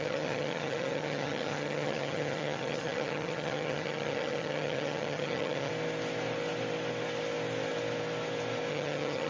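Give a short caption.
Steady machine drone with a constant hum over a hiss, unchanging throughout.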